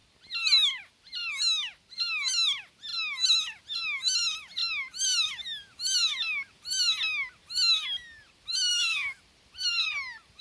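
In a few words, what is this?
kitten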